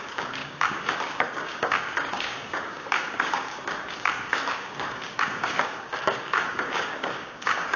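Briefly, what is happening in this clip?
Celluloid-type table tennis ball clicking back and forth off bats and the table top in a continuous practice rally, a quick, even run of sharp clicks.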